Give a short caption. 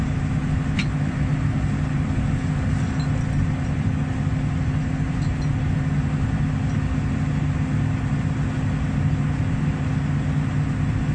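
Steady low drone of an idling engine, even in pitch and level.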